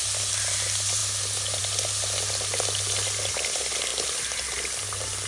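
Water pouring in a steady stream from a plastic jug into a clay pot of hot frying masala, splashing and sizzling as it lands.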